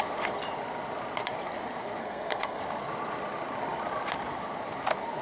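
Insects in the trees trilling steadily, a faint high pulsing. Several sharp clicks stand out over it, some in quick pairs, the loudest about two seconds in.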